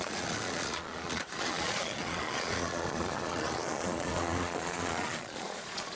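Skateboard wheels rolling on concrete, with a few sharp clacks of the board, the loudest about one and a half seconds in.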